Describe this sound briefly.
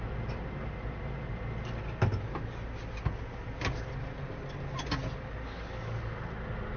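New Holland T5.140 tractor engine idling steadily, heard inside the cab. A handful of sharp clicks and knocks from the cab controls and levers being worked sit over it.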